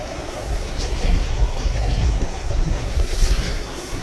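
Wind buffeting the camera's microphone, giving a low, uneven rumble.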